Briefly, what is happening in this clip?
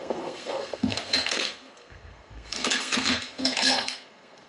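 Mugs, teaspoons and sachets clinking and rustling on a tea tray as a hot drink is made.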